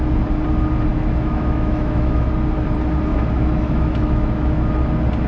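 Volvo EC60E mini excavator's diesel engine running steadily, with an even low drone and a faint steady hum above it, heard from the operator's seat.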